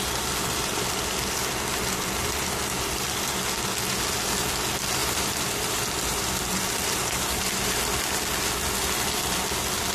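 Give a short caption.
Fish fillets sizzling on aluminium foil, with a steady hum underneath.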